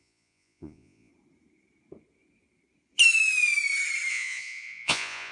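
Whistling firework rocket: a loud whistle that falls in pitch over about two seconds, then a sharp bang as it bursts, trailing away.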